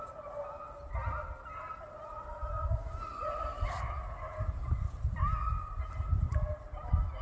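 A pack of rabbit dogs baying in the distance as they run a rabbit's trail, several drawn-out calls overlapping, over a low, gusty rumble.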